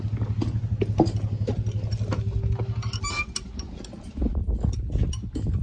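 Light metallic clinks and ticks of hand tools, a wrench and socket being handled and used on metal, over a steady low rumble that eases off about three seconds in.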